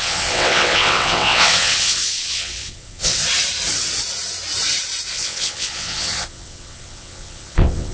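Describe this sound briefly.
Hissing spray from car-washing equipment, cut into several short clips with sudden changes in level.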